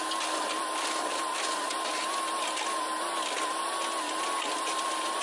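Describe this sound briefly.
JCB tracked excavator working, its engine and hydraulics giving a steady whine.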